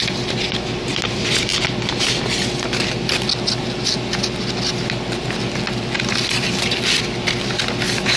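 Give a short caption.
Hands opening a paper envelope and handling plastic packaging.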